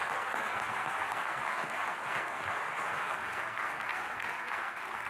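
Audience applause: a full room of people clapping steadily, easing off slightly near the end.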